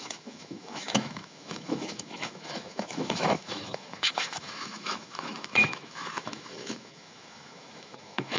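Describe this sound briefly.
Scattered clicks, knocks and rustling from hands working on a car's soft convertible top and its frame.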